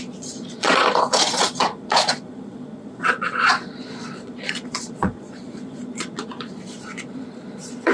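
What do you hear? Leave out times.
Packaging being handled and opened: irregular bursts of rustling and tearing, with a few sharper clicks.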